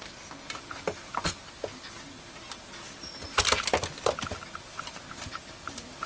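French bulldog puppies moving about, their paws and claws tapping and scrabbling on plastic puppy-pad trays and bedding, with a flurry of louder knocks about three and a half seconds in.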